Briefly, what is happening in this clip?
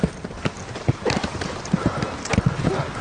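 Many irregular thuds of Gaelic footballs being bounced and soloed off the foot by a group of jogging players, mixed with their running footsteps on artificial turf.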